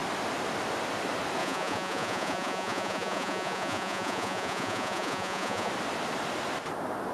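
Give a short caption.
Fast-flowing river running white over rocks and a weir: a steady rush of water.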